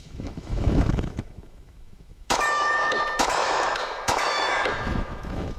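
A 9mm HK P30SK pistol fires three shots about a second apart, each followed by the ringing clang of a steel target plate being hit. A single sharp click comes at the very start.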